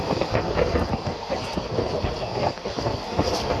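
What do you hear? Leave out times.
Passenger coach of an express train running at speed, heard at an open window: steady wheel-on-rail rumble, coach rattle and wind.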